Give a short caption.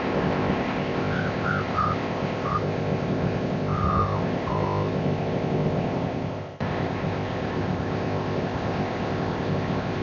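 Ocean surf: a steady rush of breaking waves and whitewater, broken by four brief dropouts where clips are cut together.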